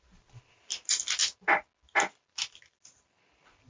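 Pastel pencils being handled at the drawing board: five or six short scraping, rustling sounds over about a second and a half, starting about a second in.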